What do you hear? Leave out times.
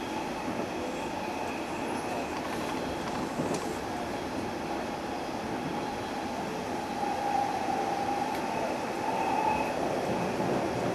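Running noise inside a Hanshin 1000 series electric train travelling at speed: a steady rumble of wheels on rail and the running gear, with a faint higher whine that comes and goes.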